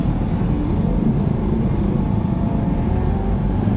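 Husqvarna Svartpilen 200's single-cylinder engine running in slow traffic, its note rising and falling a few times as the throttle is worked, over a steady low rumble of surrounding road traffic.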